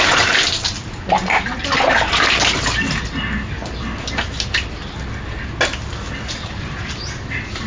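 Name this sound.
splashing water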